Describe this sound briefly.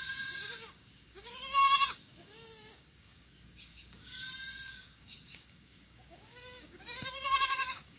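Goat kids bleating repeatedly, about six calls, some high-pitched and wavering.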